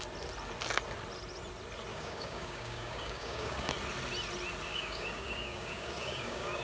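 Steady faint outdoor background with a low hum, a single sharp click about halfway through, then a bird calling in a rapid run of short up-and-down chirps.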